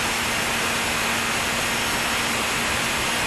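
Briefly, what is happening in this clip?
Shindaiwa 350 two-stroke chainsaw running. It starts with a few quick throttle blips.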